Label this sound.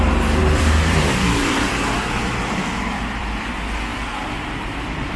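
car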